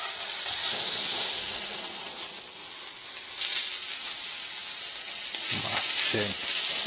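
Beef spider steak searing in a very hot cast-iron pan, a steady sizzle of the meat and its fat.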